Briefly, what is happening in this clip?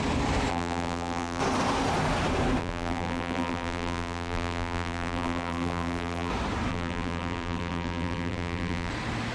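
A passing vehicle.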